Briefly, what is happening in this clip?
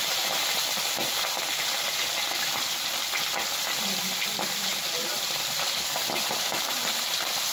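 Tengra (small catfish) frying in hot oil in a wok: a steady sizzle with many sharp crackles and pops.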